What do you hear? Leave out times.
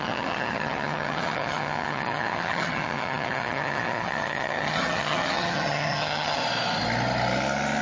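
Heavy-vehicle engine sound, running with its pitch slowly rising and falling.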